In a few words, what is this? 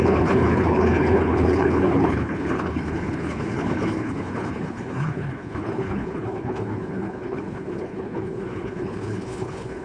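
vehicle engine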